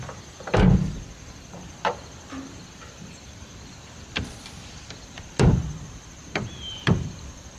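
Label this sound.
truck tailgate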